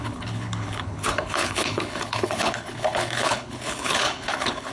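Cardboard and clear plastic toy packaging being wrenched apart by hand: a quick run of sharp crackles, snaps and rips that starts about a second in.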